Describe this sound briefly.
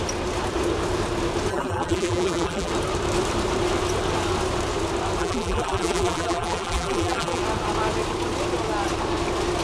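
Tour boat's engine running with a steady drone.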